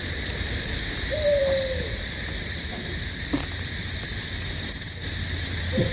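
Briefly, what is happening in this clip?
Night insect chorus.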